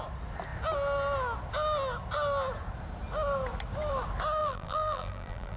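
Crows cawing: a run of about seven short caws, each arching up and down in pitch, over a steady low rumble.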